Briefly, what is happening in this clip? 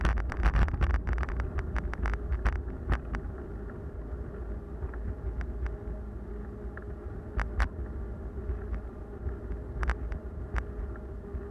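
Ride noise picked up by a camera mounted on a moving bicycle: a constant low rumble of wind and vibration with a steady hum underneath.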